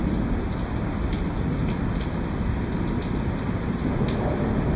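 Steady rain falling on parked cars and wet pavement, with scattered drops ticking close by and a low rumble underneath.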